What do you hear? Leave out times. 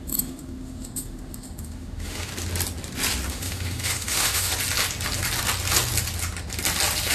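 Glass bangles clinking and jingling against each other as they are handled, in many scattered light clicks over a low rumble of handling.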